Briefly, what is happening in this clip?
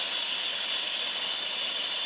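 Turbomeca Arrius 2F turboshaft engine of an Airbus EC120B Colibri helicopter running on the ground: a loud, steady, high-pitched turbine whine.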